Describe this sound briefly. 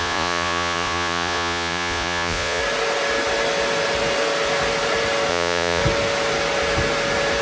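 Two 12-inch Derale and Spal electric radiator fans running at full speed on a 12-volt battery, a steady loud rush of air with a hum, pulling air through a stock single-row radiator.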